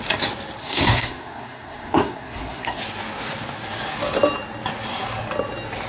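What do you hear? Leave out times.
Chef's knife slicing a raw cabbage into thin shreds on a wooden cutting board.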